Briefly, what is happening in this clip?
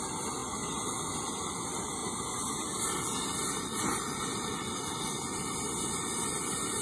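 Handheld gas torch flame running steadily with an even rushing hiss, heating an old control arm bushing casing to melt out the rubber bushing.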